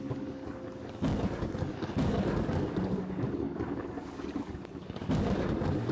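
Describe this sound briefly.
Thunderstorm with heavy rain.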